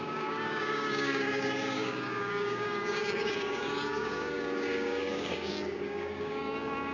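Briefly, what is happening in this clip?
Several racing motorcycle engines running at high revs as a group of superbikes goes through a corner, a steady engine note with several pitches at once.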